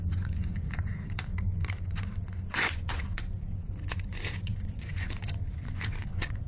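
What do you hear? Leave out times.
Foil and plastic candy wrappers of a chocolate surprise egg being torn and peeled off by hand: a run of short crinkles, snaps and tearing sounds.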